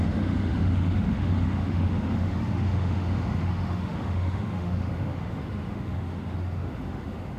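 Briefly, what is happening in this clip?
A train approaching.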